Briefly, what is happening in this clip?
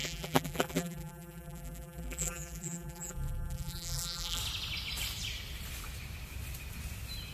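Forest ambience.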